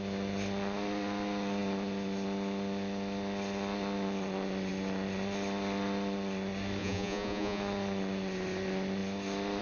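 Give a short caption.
HobbyZone Champ micro RC plane's small electric motor and propeller whining, heard close up from a camera mounted on the plane. A steady, loud buzzing pitch that wavers slightly as the plane flies.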